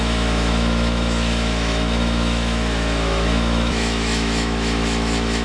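Electric bench buffer motor running steadily with its buffing wheel spinning. From about three and a half seconds in, a fast, regular rubbing joins it as a small raw aluminum plate is pressed against the wheel for polishing.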